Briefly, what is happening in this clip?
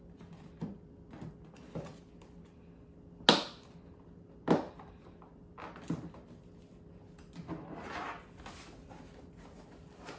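Hard plastic clicking, creaking and knocking as LED headlight housings are pushed and worked into the cutouts of a golf cart's removed plastic front cowl. A few sharper knocks stand out.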